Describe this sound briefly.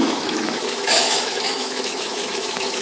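Chicken curry gravy bubbling and sizzling as it simmers in an open aluminium pot with a little water added.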